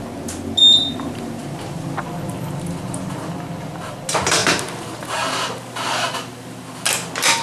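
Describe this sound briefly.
Hydraulic elevator car.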